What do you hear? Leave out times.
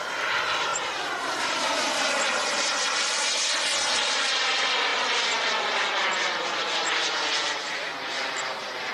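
Radio-controlled model jet's turbine engine at high power through takeoff and climb.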